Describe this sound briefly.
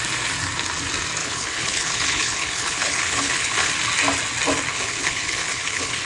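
Mashed raw banana, pea and spice mixture sizzling in a hot nonstick frying pan after a splash of water goes in, stirred and pressed with a silicone spatula.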